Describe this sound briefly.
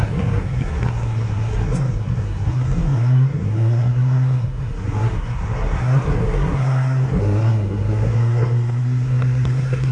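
Side-by-side (SSV) engine heard onboard, its pitch rising and falling over and over as the driver accelerates out of each corner and lifts into the next.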